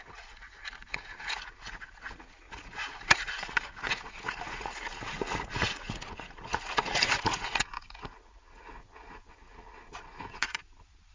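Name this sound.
vegetation rustling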